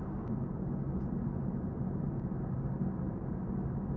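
Steady cabin noise of an Airbus A330-900neo airliner in cruise, heard from a window seat beside the wing: a low, even rush of airflow and the Rolls-Royce Trent 7000 engines.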